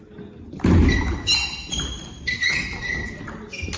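A heavy thud about a second in, followed by several short, high squeaks, typical of shoe soles on a sports-hall floor as a table tennis player moves about.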